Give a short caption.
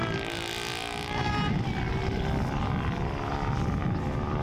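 Rally car engine revving hard as the car drives past, its note rising and falling.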